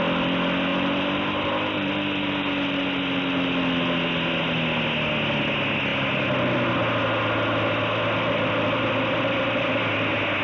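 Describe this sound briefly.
Motorcycle engine running under way, its revs falling and rising several times through the bends, with a steady rushing noise over it.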